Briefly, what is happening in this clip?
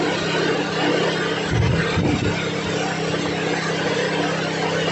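Steady low background hum, broken by a few soft knocks as the phone is handled.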